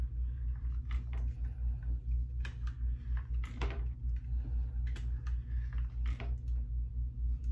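Irregular light clicks and rustles of a flat iron being clamped on and drawn through hair while straightening it, over a steady low hum.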